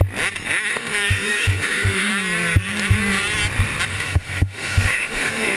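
On-board sound of a 125cc two-stroke KTM motocross bike riding hard, its engine pitch rising and falling with the throttle. Repeated short low thumps and a few sharp knocks cut through, the bike jolting over ruts.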